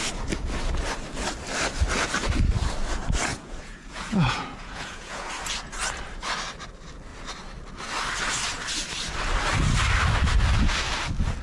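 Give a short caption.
Irregular scraping, rubbing and knocking of a rock climber moving on the rock face.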